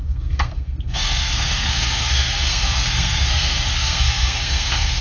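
Spray bottle misting water onto a curly wig, a steady hiss. There is a short spurt about half a second in, then one long spray of about four seconds that stops just before the end.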